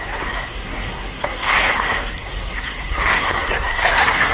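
Water splashing and sloshing as a hooked wels catfish thrashes at the surface by the bank: a short bout about two seconds in, then a longer one from about three seconds in.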